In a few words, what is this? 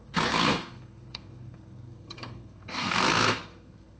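drill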